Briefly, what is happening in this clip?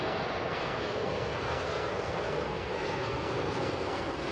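Boeing 747-8 freighter's four GE GEnx-2B turbofans on short final, passing close by.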